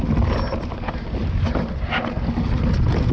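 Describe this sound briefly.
Mountain bike descending a dirt forest trail: wind buffeting the camera microphone as a low rumble, with tyre noise and scattered clatters and knocks from the bike over roots and rocks.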